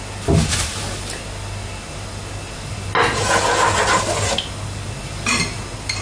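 Wooden spoon stirring chopped onion in oil in a cooking pot: a short knock about half a second in, then a sharp knock about halfway through followed by a second or so of scraping against the pot, and a smaller click near the end.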